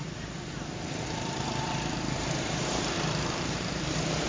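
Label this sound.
engine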